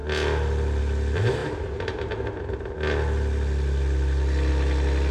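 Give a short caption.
BMW G80 M3's S58 twin-turbo straight-six idling while stationary and blipped to about ten short revs, through a DCE Parts titanium equal-length resonated midpipe with catless downpipes.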